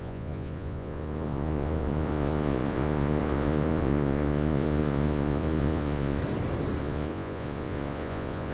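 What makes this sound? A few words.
ocean waves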